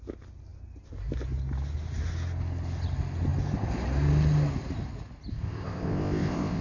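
Ford Raptor pickup's twin-turbo V6 engine revving in surges as the truck works its way out of packed snow, starting about half a second in and rising and falling in pitch, loudest near the middle.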